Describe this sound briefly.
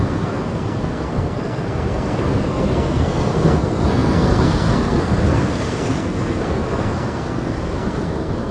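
Ocean surf breaking and washing against jetty rocks, with wind on the microphone.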